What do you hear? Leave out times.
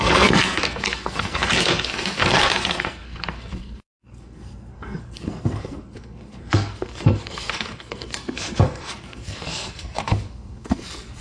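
Brown kraft packing paper crinkling and rustling as it is pulled out of a cardboard shipping box.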